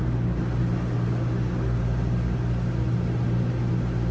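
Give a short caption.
Steady low hum with a faint even hiss underneath; room background noise with no distinct event.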